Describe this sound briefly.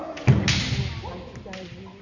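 Kendo fencers shouting kiai, long drawn-out cries.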